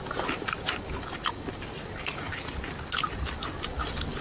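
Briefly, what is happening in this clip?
Steady high-pitched drone of forest insects, one unbroken tone, with many short sharp clicks and taps scattered through it.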